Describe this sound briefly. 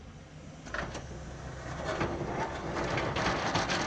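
Pickup truck with a Fisher V-plow pushing snow: a steady, loud rush and scrape of the blade driving snow along the pavement, mixed with the truck running, heard from a camera mounted on the truck's front.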